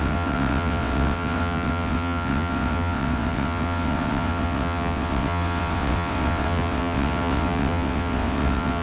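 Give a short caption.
Onboard running sound of a JR 205-series electric train motor car, MoHa 205-270, whose DC traction motors have outer cooling fans. The motor and gear whine holds steady tones that shift slightly in pitch, over a continuous rumble of wheels on rail.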